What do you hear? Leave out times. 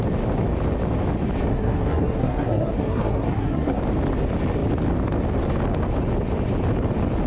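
Steady wind noise on a microphone held out of a moving passenger train's door, over the running noise of the coach on the track.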